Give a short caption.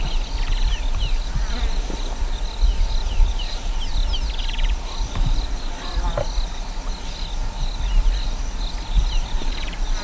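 Outdoor bush ambience.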